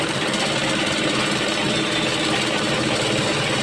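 Sewing machine running steadily at speed, its needle stitching a seam through cotton fabric.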